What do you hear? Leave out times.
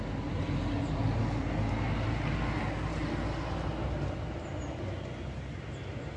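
A car driving past.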